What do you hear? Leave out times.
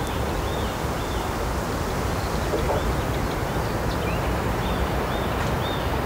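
Wetland ambience with birdsong.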